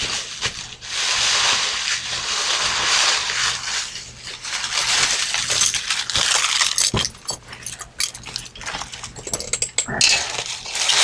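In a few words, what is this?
handling noise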